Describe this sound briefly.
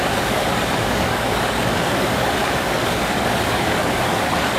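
Steady open-air hiss of wind and distant background noise while an electric train approaches from far off.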